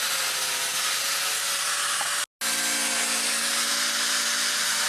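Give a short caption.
An electric angle grinder with a sanding pad running against a steel knife blade, its motor hum wavering as the pad is pressed and eased along the blade. In the long middle stretch the grinder's hum is gone and there is a rough, steady rasp of sandpaper rubbed over a wooden knife handle by hand.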